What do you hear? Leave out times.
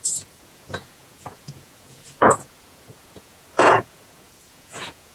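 Scattered handling noises from a person moving about: paper rustling and a few soft knocks and bumps.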